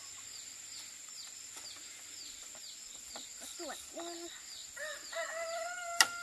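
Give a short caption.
Roosters crowing.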